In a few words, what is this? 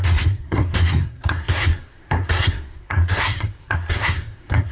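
hand plane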